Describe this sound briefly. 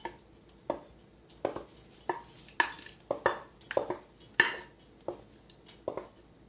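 Wooden spoon scraping and knocking against a metal mixing bowl as thick batter is emptied into a foil baking pan.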